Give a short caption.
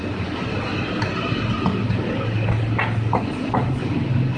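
Wooden rolling pin rolling out puri dough on a wooden board: scattered clacks and taps of wood on wood.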